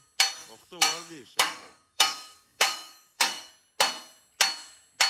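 Hand hammer beating a long copper sheet over a steel bar, a traditional coppersmith forming the metal. About nine blows come at an even pace, roughly one every 0.6 s, each a metallic strike with a short ringing tone that dies away before the next.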